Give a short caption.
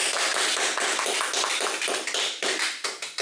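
Small audience applauding.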